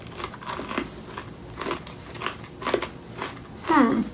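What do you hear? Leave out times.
Close-up crunching and chewing of hard, cocoa-and-caramel-glazed popcorn, a run of crisp irregular crunches.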